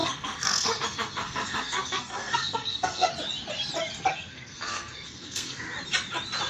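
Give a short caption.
Backyard chickens clucking and calling continuously.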